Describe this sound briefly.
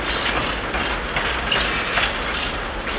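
2M62 two-section diesel locomotive with 2D49 engines hauling a freight train: diesel engines running under load with the rumble and irregular clicking of the train's wheels.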